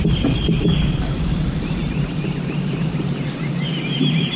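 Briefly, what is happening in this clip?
Outdoor ambience of birds chirping in short repeated trills.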